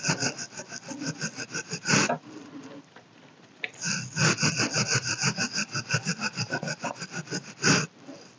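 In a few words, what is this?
makeup brush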